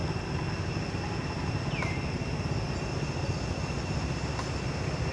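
Steady outdoor ambience: a constant low rumble with a thin, steady insect whine above it, and one short falling chirp about one and a half seconds in.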